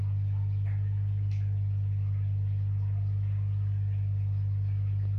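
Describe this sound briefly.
Steady low electrical hum.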